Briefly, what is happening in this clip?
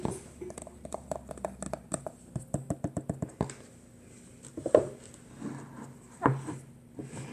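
Hands handling a cardboard iPhone box.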